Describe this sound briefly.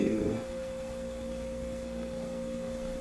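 A steady electrical whine.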